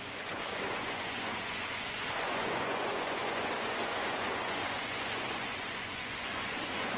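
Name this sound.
waves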